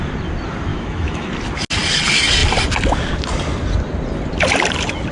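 A hooked asp splashing at the water's surface as it is played in close to the shore on a light spinning rod.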